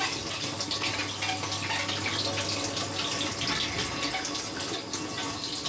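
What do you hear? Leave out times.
Water jets from an Electrolux dishwasher's spray arms splash over the racks and dishes, over the steady hum of the wash pump.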